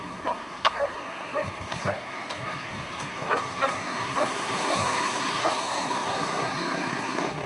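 A dog barking repeatedly in short, sharp yaps at irregular intervals, with a steady hum building up about halfway through.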